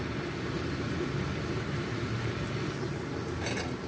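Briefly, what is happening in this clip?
Diced carrots sizzling steadily as they fry in a pan, with a pot of brisket broth boiling beside them.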